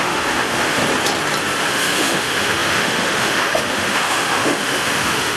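Sawmill line machinery running: a steady mechanical clatter and hum from the board transfer chains and roller conveyors, with a few light knocks.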